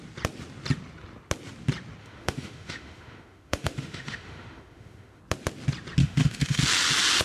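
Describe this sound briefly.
Fireworks display firing: a rapid, irregular run of launch bangs and bursts throughout.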